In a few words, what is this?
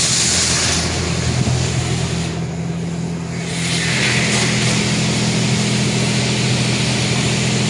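car wash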